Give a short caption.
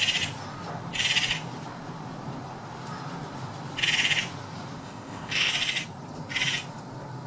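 Eurasian magpies giving harsh chattering rattle calls, a dozen or so short bursts at irregular intervals, typical of magpie alarm chatter at a predator.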